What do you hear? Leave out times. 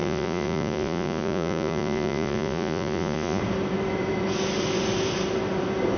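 A CNC sheet-metal laser cutter runs with a steady hum and a few brief hisses.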